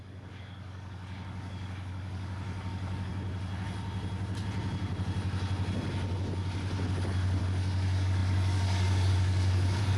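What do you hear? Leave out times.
Norfolk Southern diesel-electric freight locomotive approaching and passing slowly.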